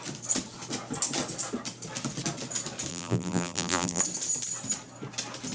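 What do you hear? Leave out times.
An American Eskimo dog and two Brittany spaniels play-fighting, with dog vocalisations and scuffling throughout. Many irregular sharp clicks come from claws scrabbling on a hardwood floor.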